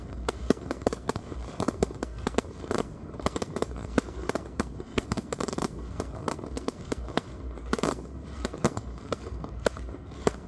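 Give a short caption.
A fireworks display in full barrage.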